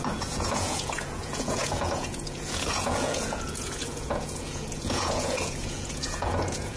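Wooden spatula stirring a thick rice-and-lentil mash in a metal pot, with irregular soft scrapes and knocks against the pot's sides.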